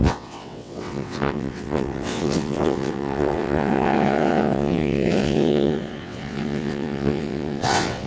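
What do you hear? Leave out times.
Road traffic.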